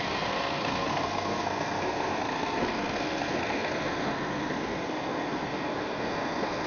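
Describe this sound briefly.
Steady street noise at a tram and bus stop, dominated by a city bus engine running, with tram noise mixed in.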